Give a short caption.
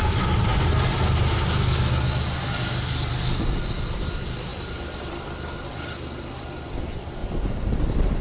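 A train passing.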